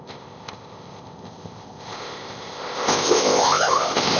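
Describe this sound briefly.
Ten packs of Lesli Creepers ground spinners going off together.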